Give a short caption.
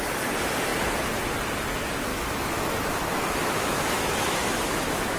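Sea surf breaking and washing against a rocky shore.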